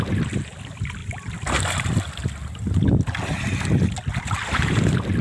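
Wind buffeting the microphone in gusts over water sloshing and splashing against the side of a small wooden outrigger boat.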